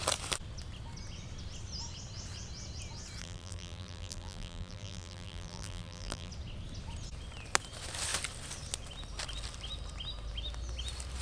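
Birds chirping in quick repeated series of short calls, over a steady low rumble of outdoor ambience. A few sharp clicks and rustles of dry sticks being handled, one click standing out about eight seconds in.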